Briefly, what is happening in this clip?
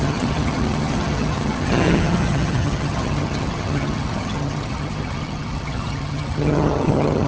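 Thunderstorm.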